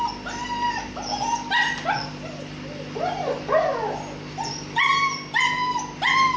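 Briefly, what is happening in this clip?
White Swiss Shepherd puppies whining and yipping: many short, high cries that mostly fall in pitch, coming in quick succession.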